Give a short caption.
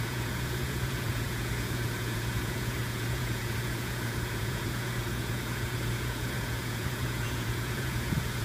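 Steady low hum over a faint hiss, background equipment or room noise.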